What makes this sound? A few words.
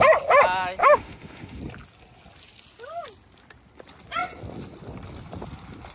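dog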